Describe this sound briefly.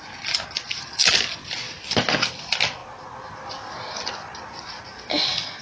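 Small plastic toy packaging handled and picked at by hand: scattered light clicks and rustles.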